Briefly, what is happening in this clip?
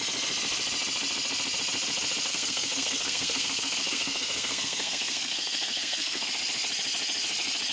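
Small vertical single-cylinder steam engine running on its first steam from a small vertical boiler: a rapid, even mechanical clatter over a steady hiss of steam.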